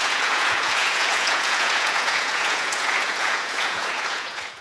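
Audience applauding: steady clapping that fades out near the end.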